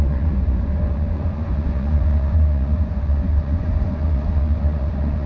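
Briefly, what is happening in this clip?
Busan Metro Line 4 rubber-tyred light-metro train running along its concrete guideway, heard from inside the car.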